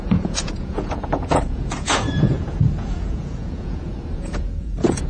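A metal locker door being opened, with a short scrape about two seconds in, among a series of light clicks and knocks and a sharper knock near the end.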